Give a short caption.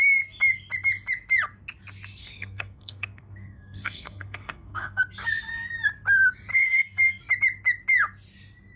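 Cockatiel singing.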